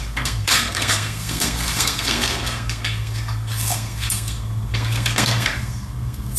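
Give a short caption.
Green masking tape being pulled off the roll in short, irregular rasping rips and pressed down over newspaper masking paper, with paper crinkling. A low steady hum sits underneath.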